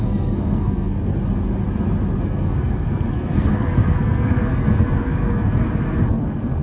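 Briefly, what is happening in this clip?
Steady low rumble of a car's tyres and engine heard from inside the cabin while cruising at highway speed.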